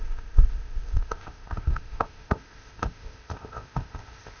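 Irregular sharp taps of storm drops striking a hard surface close to the microphone, several a second, over a steady low rumble.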